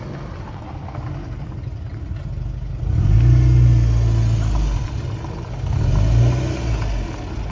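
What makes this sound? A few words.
car engine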